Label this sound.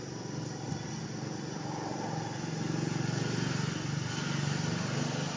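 engine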